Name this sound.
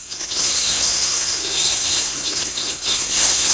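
cordless drill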